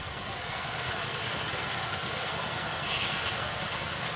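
Several motorcycle engines idling together, a steady running sound.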